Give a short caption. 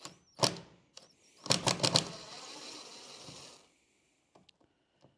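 Cordless power driver backing out three Phillips screws from a truck's door-mirror mount: a rapid rattle in three separate bursts, with a few light clicks of handling between them.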